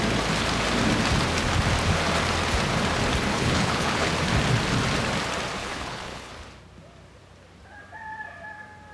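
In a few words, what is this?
rain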